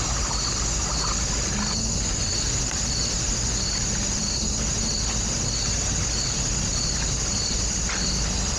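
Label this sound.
insects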